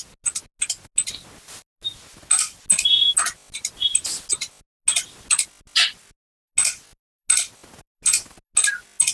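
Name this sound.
ticking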